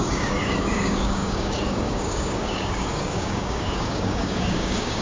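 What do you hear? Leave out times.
Outdoor ambience of birds chirping over a steady background hiss.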